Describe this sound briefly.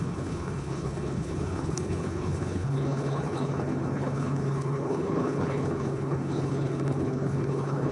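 Steady drone of a passenger ferry's engine heard from inside the cabin.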